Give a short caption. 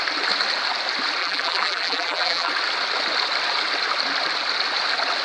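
Shallow, stone-bedded stream running over rocks and small cascades: a steady rush of flowing water.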